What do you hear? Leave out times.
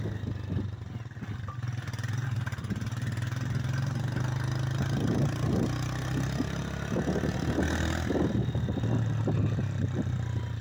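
Small motorcycle engine running at low revs, a steady low hum, with scattered knocks and rattles from riding a rough dirt track.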